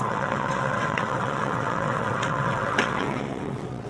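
A steady mechanical hum with a few light clicks as a shop's glass-door drinks cooler is pulled open; the hum starts as the door opens and fades out a little before the end.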